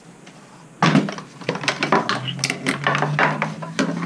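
Plastic clip-on trim pieces clicking and knocking as they are unclipped and handled, a quick irregular string of sharp clatters starting about a second in.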